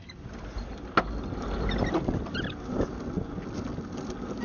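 A car being pushed by hand, rolling slowly over concrete with a steady low rumble from its tyres, with a sharp knock right at the start and another about a second later. Faint chirps sound over it.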